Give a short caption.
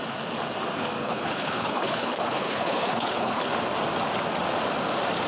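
HO-scale model train running along the track: a steady rolling rush that slowly grows louder as it nears, with a few light clicks.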